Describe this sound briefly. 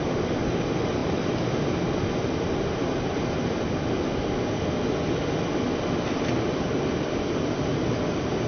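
Steady turbine whine and rush from the parked Boeing 737-800's auxiliary power unit, running to supply the aircraft during boarding, with a thin high whistle held throughout.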